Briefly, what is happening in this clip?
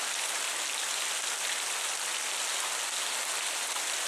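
Thunderstorm rain pouring steadily: an even hiss of rain with scattered sharp ticks of drops hitting close by.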